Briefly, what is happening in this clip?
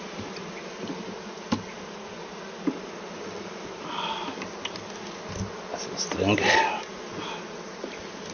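Honeybees buzzing steadily over the frames of an opened hive.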